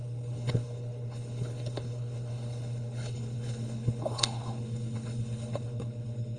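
Steady electrical hum from the radio and amplifier bench gear, with a few faint clicks. About four and a half seconds in there is a short clunk as the plug-in element of a Bird 43 wattmeter is turned around in its socket to read reflected power.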